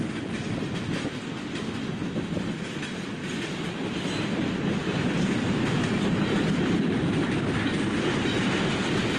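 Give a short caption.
Freight cars of a mixed manifest train rolling past.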